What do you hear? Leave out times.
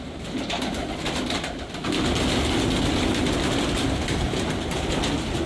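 Domestic pigeons cooing in a loft.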